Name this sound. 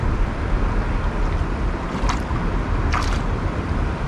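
river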